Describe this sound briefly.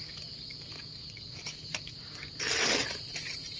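A steady, high-pitched insect chorus runs under scattered crackles and rustles of dry leaf litter and twigs being handled while mushrooms are picked from the soil.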